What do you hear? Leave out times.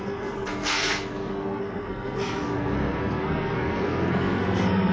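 JR KiHa 25 diesel railcar heard from inside the car.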